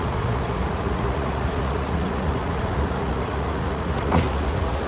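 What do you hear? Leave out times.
Inside a parked car, a steady low hum runs while the car's power window glass slides up.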